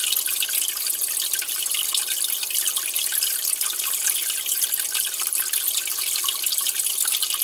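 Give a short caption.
Aquarium water trickling and dripping steadily.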